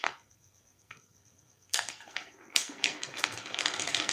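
Paper packet crinkling and rustling as talcum powder is tipped out of it into a glass: a couple of faint clicks, then from about two seconds in a soft, continuous run of small crackles.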